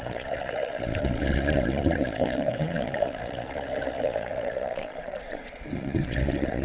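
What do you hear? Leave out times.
Scuba regulator exhaust bubbling and gurgling underwater as divers breathe out.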